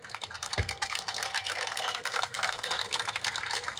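Crowd applauding, many hands clapping in a dense patter, with voices in the background. A low thump about a second in.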